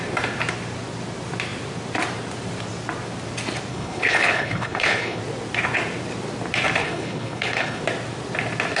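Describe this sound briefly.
Scattered light clicks and small knocks of steel pliers gripping and slipping on the plastic pinion gear of a small quadcopter motor, in irregular clusters, as the hand tries to turn a motor that is seized and will not rotate.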